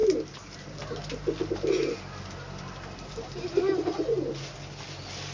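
Domestic pigeons cooing: three throbbing, rolling coos about two seconds apart.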